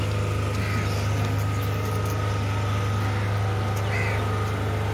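A steady low machine hum with a faint, even high tone above it, unchanging throughout.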